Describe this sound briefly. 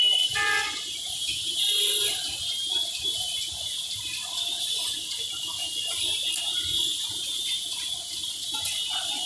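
Busy street din.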